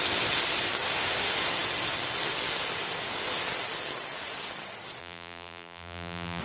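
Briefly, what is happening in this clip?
Welding on a car's steel exhaust pipe.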